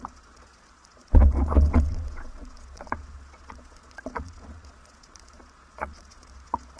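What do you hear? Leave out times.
Sea water sloshing around an underwater camera just below the surface while a spearfisherman handles his catch, with many scattered sharp clicks.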